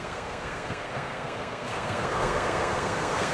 Beigan Township, Taiwan - sound of the waves
Sound of the waves
Zoom H6 +Rode NT4
13 October 2014, 17:46